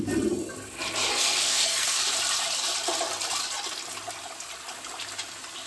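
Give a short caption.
Commercial toilet with a chrome flushometer valve flushing: a click.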